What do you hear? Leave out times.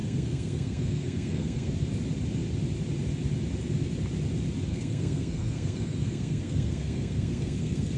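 Steady jet airliner cabin noise on descent, a deep rumble of engines and airflow with hiss above it, heard from a window seat.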